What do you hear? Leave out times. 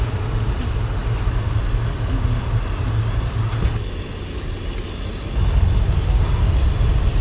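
Steady low rumble and hum of a slowly moving vehicle rolling over asphalt.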